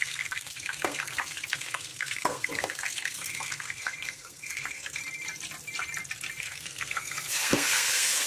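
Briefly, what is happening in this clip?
Hot oil in a pot crackling with scattered pops.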